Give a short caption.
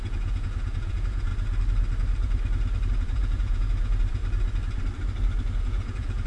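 ATV engine idling with a steady low rumble.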